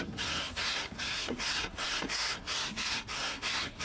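Upright hand-operated barrel air pump worked quickly up and down, each stroke a short rush of air, about two and a half strokes a second, inflating the pontoons of an inflatable pontoon boat.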